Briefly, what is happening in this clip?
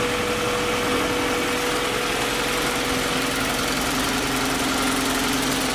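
A Honda Civic's swapped B-series four-cylinder engine idling steadily, with a steady tone over the idle. It is being run to check a newly fitted valve cover gasket for oil leaks.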